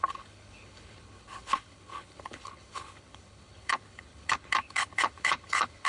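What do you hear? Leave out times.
Cleaver-style knife slicing a red onion on a plastic cutting board.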